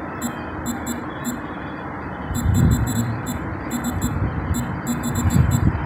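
Smartphone on-screen keyboard clicking with each keypress: short, sharp ticks in irregular runs, a few in quick bursts, with a couple of soft low thuds underneath.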